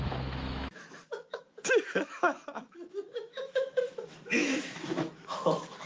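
A person laughing in short, breathy bursts of chuckles and giggles. A steady low hum from the previous clip cuts off about half a second in.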